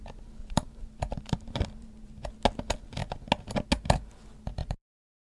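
Irregular small clicks and taps of a screwdriver working out the Torx screws of a handheld GLONASS navigation device's case, stopping abruptly about five seconds in.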